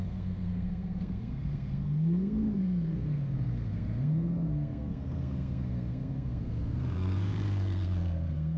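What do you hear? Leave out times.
Sports car engines blipping the throttle over and over, each rev rising and falling quickly in pitch, over the steady hum of other engines.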